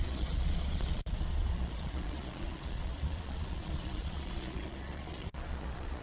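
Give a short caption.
Outdoor ambience.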